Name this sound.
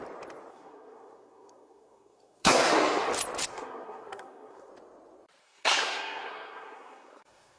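gunshot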